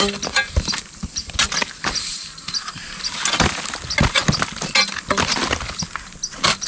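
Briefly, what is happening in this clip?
Metal shovel blade digging into hard, dry cracked mud: irregular knocks and scrapes as it chops and prys at the clay, with chunks of dried clay breaking loose.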